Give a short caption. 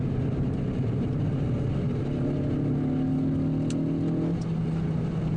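Renault Clio 197 R27's 2.0-litre four-cylinder engine heard from inside the cabin while driving.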